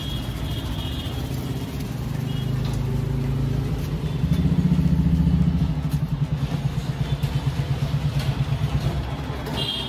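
Motor vehicle engine running close by with a low rumble. It grows louder about four seconds in, throbs rapidly for a few seconds, then eases off near the end.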